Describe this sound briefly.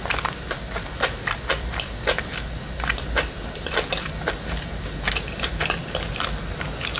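Close-miked chewing of a mouthful of sushi.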